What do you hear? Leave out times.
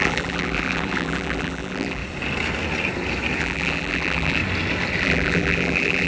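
Battery-powered TrackMaster Thomas toy engine running on plastic track, its small electric motor whirring steadily with the wheels rattling along the rails.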